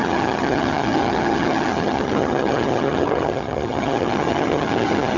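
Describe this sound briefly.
LiuGong single-drum soil compactors (road rollers) running and driving past: diesel engines and heavy steel drums make a steady, loud mechanical rumble with a rattling clatter.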